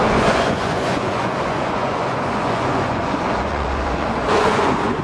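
Road traffic noise heard from inside a car in a queue of vehicles: a steady rush of engines and tyres from the vehicles alongside, swelling briefly near the end.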